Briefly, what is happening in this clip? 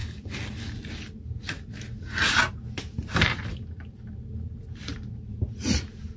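Handling noises as a painted sheet is shifted and turned on a tabletop.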